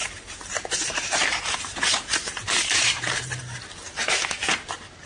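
Paper pages and card inserts of a handmade junk journal being leafed through by hand: a string of soft paper rustles and page flips.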